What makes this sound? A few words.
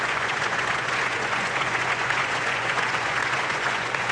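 applause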